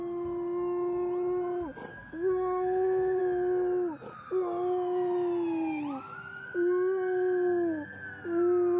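A large white dog howling: five long, held notes with short breaks between them, each dropping in pitch as it ends.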